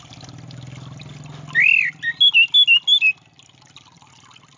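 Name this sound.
thrush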